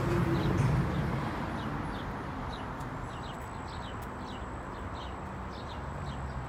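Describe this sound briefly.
Outdoor city-park ambience.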